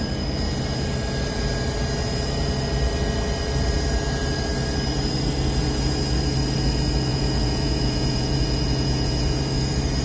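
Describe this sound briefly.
A Tsugami B0385 Swiss-type CNC lathe running under power: a steady machine whine made of several high tones over a low hum.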